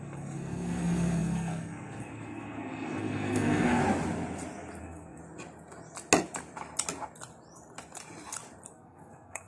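Two motor vehicles pass one after the other, each swelling and fading, the first peaking about a second in and the second near the middle. From about six seconds in, a metal spoon clicks and scrapes against a ceramic bowl as a thick sauce is stirred.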